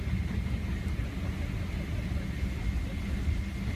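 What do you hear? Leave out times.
Airliner cabin noise on the runway at speed, most likely the landing roll: a steady, loud low rumble with a thin, steady high whine above it.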